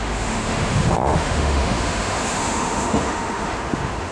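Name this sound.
vehicle engine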